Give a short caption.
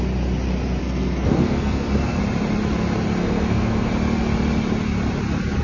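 Quad bike (ATV) engine running on the move.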